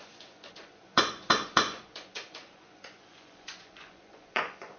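Kitchen handling sounds at a stainless steel pot: three quick sharp knocks about a second in, a few softer clicks, then two more knocks near the end.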